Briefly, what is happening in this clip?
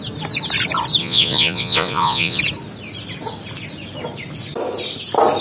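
Chicks peeping in rapid, short, high chirps that fall in pitch, over a hen's low clucking.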